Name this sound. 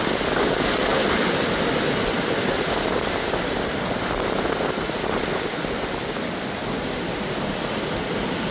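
ocean surf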